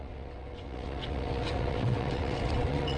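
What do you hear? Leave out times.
Paper wrapper of a cornstarch package being torn open and crinkled by hand, with a few short crackles and taps, over a steady low hum.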